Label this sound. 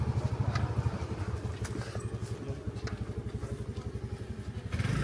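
motorcycle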